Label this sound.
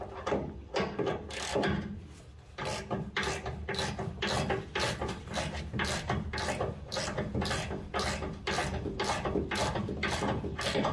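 ratchet wrench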